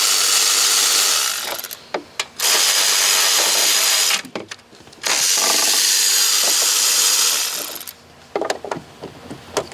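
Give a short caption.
Electric ratchet spinning out 13 mm intake manifold bolts through a socket and long extension.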